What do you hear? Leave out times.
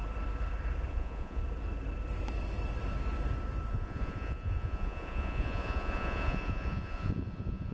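TEM2 diesel-electric locomotive's engine running as it approaches slowly, a steady low rumble with a thin, steady high whine above it.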